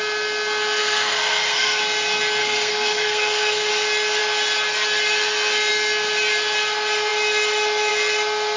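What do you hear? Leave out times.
Handheld electric router running and cutting an angled scarf bevel into a wooden plank. Its motor whine sags a little in pitch while the bit is under load.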